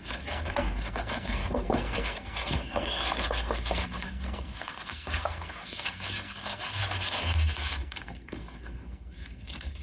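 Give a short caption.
Paper cards and pages of a handmade journal rustling and sliding under the hands as a card is drawn from a pocket and the pages are handled, with small rubs and scrapes throughout.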